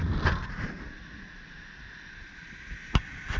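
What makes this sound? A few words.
wind noise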